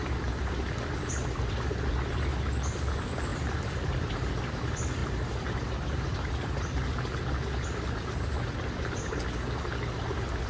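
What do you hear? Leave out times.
Steady rain ambience over a low, even rumble.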